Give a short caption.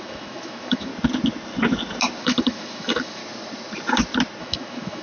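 A puppy gnawing on a hard red rubber chew toy.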